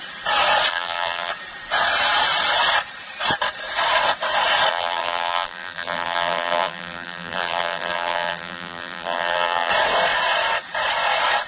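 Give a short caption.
Lathe chisel cutting a spinning resin-stabilized wood handle blank.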